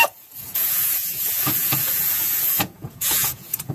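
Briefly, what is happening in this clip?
Pneumatic air ratchet taking out a disc-brake caliper bolt, over a steady hiss of compressed air.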